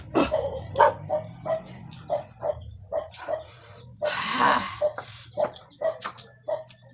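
A dog barking repeatedly in short, quick yaps, about two or three a second, with a longer breathy hiss about four seconds in.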